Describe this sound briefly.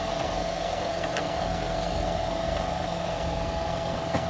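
Toyota Corolla GLi's four-cylinder VVT-i petrol engine idling steadily, with a few light clicks.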